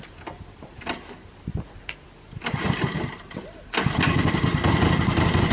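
Small petrol engine of a kids' go-kart being started: it catches about four seconds in and keeps running with a rapid, even putter.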